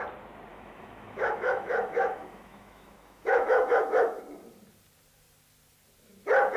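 A dog barking in three short bursts of three or four barks each, with a dead-silent gap before the last burst.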